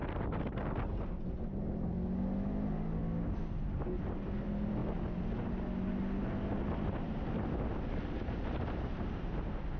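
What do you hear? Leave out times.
Subaru WRX STI's turbocharged 2.5-litre flat-four engine driven hard on a track run, its pitch climbing and dipping with throttle and gear changes, over steady wind and tyre noise.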